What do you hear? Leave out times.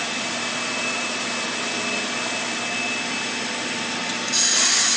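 Handheld plasma cutter, guided by a Plasma Glide template tracer, cutting metal.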